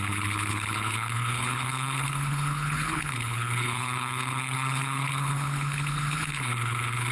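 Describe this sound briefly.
Lambretta cut-down's RB20-kitted two-stroke engine running hard on a lap, heard from on board.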